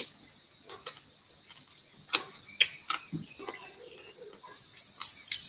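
About ten sharp clicks and small crunches in loose clusters: the sounds of roasted quail being eaten by hand, with its small bones picked apart and set down on a wooden cutting board.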